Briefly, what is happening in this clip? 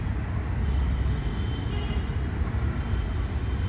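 Steady low rumble of street traffic, with a few faint short high tones over it.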